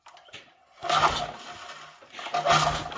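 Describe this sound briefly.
Small engine on a Troy-Bilt sickle mower being pull-started by its recoil rope.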